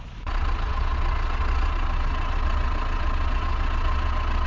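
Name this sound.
tractor engine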